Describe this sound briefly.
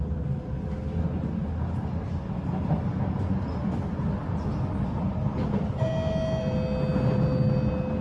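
Kawasaki C751B metro train running, heard from inside the car: a steady low rumble of wheels and running gear.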